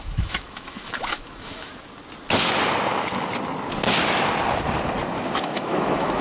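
Two gunshots about a second and a half apart, each with a long echo rolling away across the open river. Faint clicks come before them.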